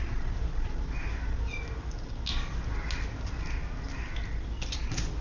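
Sharp clicks and taps of hands handling a stuffed squid and pushing a thin stick through it to pin it shut, over a steady low hum, with short faint bird calls in the background.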